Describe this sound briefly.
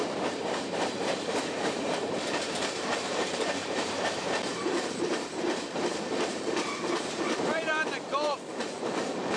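Freight train rolling along, heard from aboard a car: a steady rumble and clatter of wheels on rail.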